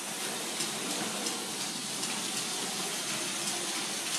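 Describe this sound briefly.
Model freight train running along the track behind a Märklin BR 44 steam locomotive: a steady, even rushing noise of wheels on rails and the running motors, with faint clicks.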